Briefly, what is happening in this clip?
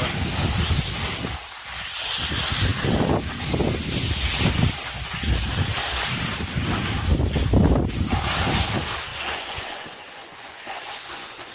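Wind buffeting the microphone while riding downhill, over the steady hiss and scrape of snowboards sliding on snow.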